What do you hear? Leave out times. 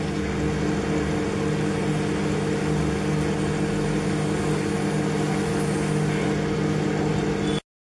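Microwave oven running: a steady low hum.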